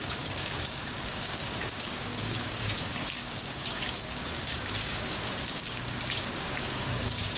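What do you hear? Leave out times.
Heavy rain pouring steadily, a dense even hiss of drops that never lets up.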